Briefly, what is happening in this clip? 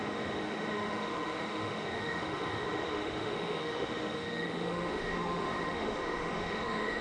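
1987 Kirby Heritage II upright vacuum cleaner running steadily while it is pushed across carpet: an even rush of air with a steady high motor and fan whine.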